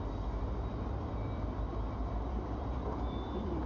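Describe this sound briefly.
Steady low hum and rumble heard inside a Hong Kong double-decker electric tram standing still, with the drone of street traffic around it.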